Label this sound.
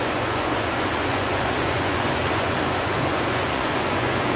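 river rapids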